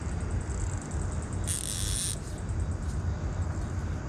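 Fishing reel's drag buzzing briefly as a hooked fish pulls line, a little under two seconds in, over a steady low rumble.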